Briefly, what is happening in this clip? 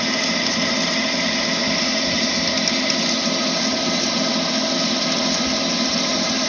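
Ride-on miniature railway locomotive, a model Western diesel, running steadily along the track, heard from on board: a constant mechanical hum of its drive with several steady tones.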